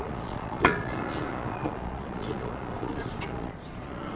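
A single light metallic click with a brief ring about a second in, from drum brake shoe hardware being handled. Faint bird chirps sound in the background.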